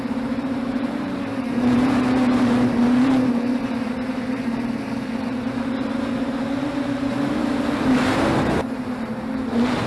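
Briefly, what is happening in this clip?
Quadcopter's brushless motors and propellers humming steadily as heard from the onboard camera, with wind noise over the microphone.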